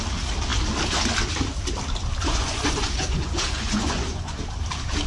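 Water lapping and sloshing against timber pier pylons, over a steady low rumble of wind on the microphone, with a few small clicks scattered through.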